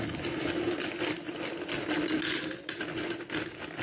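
Small clicks and rattles of kitchen handling over a steady low hum.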